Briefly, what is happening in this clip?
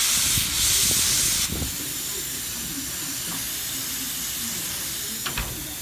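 Harbor Freight hot-air plastic welder blowing a steady hiss of hot air as white ABS filler rod melts in the jet.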